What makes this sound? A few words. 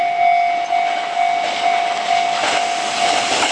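level crossing bell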